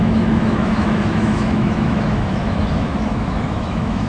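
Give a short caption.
Steady low outdoor rumble.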